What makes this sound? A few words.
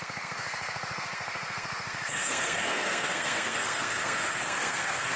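chainsaw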